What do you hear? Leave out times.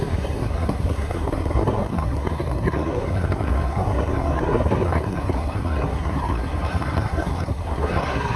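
Wind buffeting the microphone over the steady low rumble of a fast passenger ferry underway and the rush of water past its hull, heard from the open deck.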